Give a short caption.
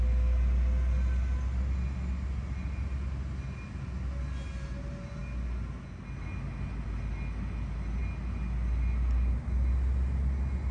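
Sounder commuter train of bilevel coaches rolling along the platform, heard from inside a car: a loud, steady low rumble.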